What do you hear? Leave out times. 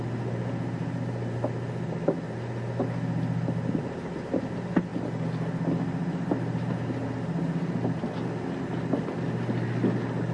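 Steady low machinery hum from a moored patrol boat, with scattered light clicks and knocks over it.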